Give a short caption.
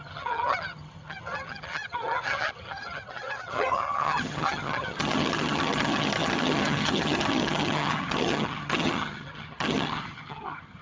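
Canada geese honking, many short calls in quick succession from a flock.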